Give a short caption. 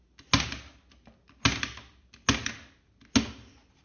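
A household stapler, opened flat, being pressed down again and again to drive staples through wet watercolour paper into gator foam board.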